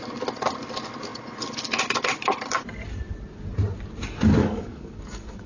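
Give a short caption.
Irregular small clicks, taps and clatter of hands working on a thermal receipt printer: a screwdriver on small screws, the plastic housing and the metal print mechanism being handled, and cable connectors being fitted.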